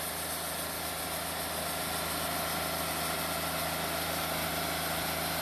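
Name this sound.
sawmill engine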